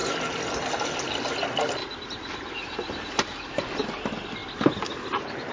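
Steaming hot water poured in a stream into a cup, a steady splashing fill that stops abruptly about one and a half seconds in. A few light clicks and taps follow.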